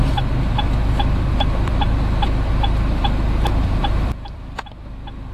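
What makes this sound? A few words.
turn signal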